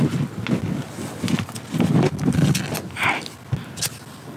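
Tape being laid along the edges of a sheet of paper: irregular thuds and rustles as hands press it down and the heavy desk tape dispenser is handled, with a brief rasp of tape pulled off about three seconds in.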